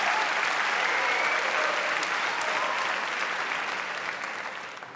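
Theatre audience applauding, the clapping gradually fading away near the end.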